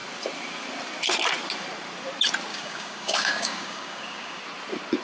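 Scattered short cracks and rustles of monkeys moving about on tree branches, the loudest cluster about one and a half seconds in, with a few brief high chirps among them.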